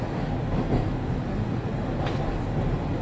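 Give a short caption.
TTC Line 1 subway train running between stations, heard from inside the car: a steady rumble of wheels on rails.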